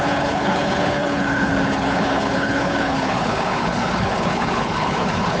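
Mitsubishi Pajero's engine running steadily under load as the SUV crawls up a muddy slope, its front wheel churning through the mud, with a steady whine over the engine noise.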